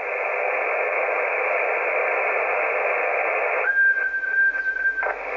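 CB radio receiver on the 27 MHz band hissing with open-squelch static between transmissions. There is a short beep right at the start as the previous transmission ends. About four seconds in, a steady whistle-tone sounds for about a second and a half while the hiss drops away, the way a carrier keyed on the channel quiets the receiver.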